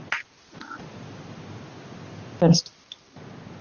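A quiet small room with a sharp click near the start, a faint tap just before a second in, and a brief vocal sound from a woman about two and a half seconds in.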